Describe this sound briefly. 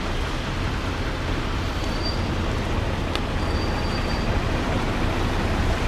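Steady city street noise on a rainy night: traffic and rain on wet pavement, with a heavy low rumble on the microphone.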